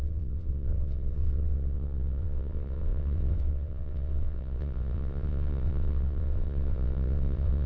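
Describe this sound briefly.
Renault Zoe R110 electric car accelerating hard from a standstill, heard from inside the cabin.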